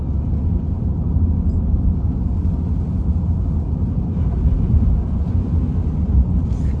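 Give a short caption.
Steady low road rumble heard inside the cabin of an electric F-150 Lightning pickup driving on wet pavement: tyre and road noise with no engine sound.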